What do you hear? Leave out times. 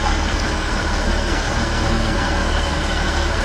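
Train behind Merchant Navy class steam locomotive 35018 pulling away.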